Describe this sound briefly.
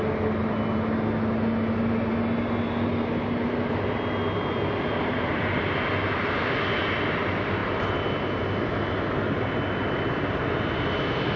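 Rolls-Royce Trent 700 turbofans of an Airbus A330-300 running at taxi power as the airliner rolls along the taxiway. A steady jet noise with a faint high-pitched whine.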